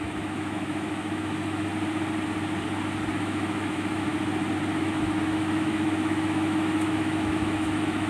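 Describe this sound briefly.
A steady electrical hum with an even low tone under a faint hiss, unbroken throughout.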